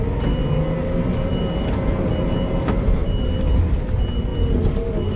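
Diesel engine of a Kramer KT407 telehandler running as it works soil, heard from inside the cab, with a high-pitched reversing alarm beeping about once a second.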